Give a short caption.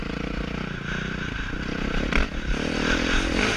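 Motocross bike engine heard from the rider's helmet, revving up and dropping back over and over as it accelerates and shifts around the track, with clatter from the bike over the rough dirt.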